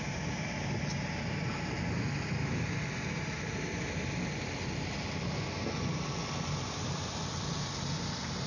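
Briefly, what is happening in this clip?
1400-700 horizontal wood chipper running steadily under load while its conveyor discharges chips: a continuous low machine drone with a thin steady whine above it.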